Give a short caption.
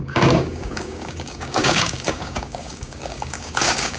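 Plastic shrink wrap on a trading-card hobby box crinkling and tearing as it is cut open and pulled off by hand, in several bursts.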